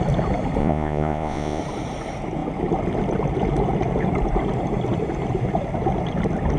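Muffled underwater noise from a camera submerged over a coral reef: a dense, low rushing of moving water with faint crackles.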